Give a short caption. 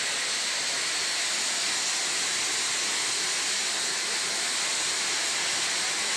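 Motor-driven corn sheller (krunjač) running under load as ears of corn are fed into its hopper, stripping the kernels from the cobs: a loud, steady, even rushing noise with no breaks.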